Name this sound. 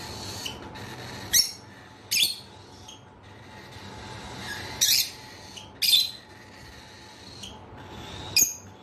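lovebird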